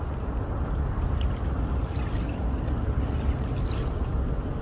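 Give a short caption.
Steady low rumble of wind on the microphone over small waves lapping at the shore, with a few faint trickling ticks of water.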